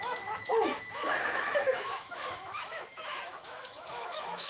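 Young ferret kits squeaking in short, high, bending calls as they crawl about, with scattered light clicks and taps.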